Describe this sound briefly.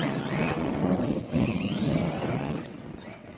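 Traxxas Maxx electric RC monster truck driving hard over a loose gravel and dirt track: tyre and gravel noise in loud, uneven bursts.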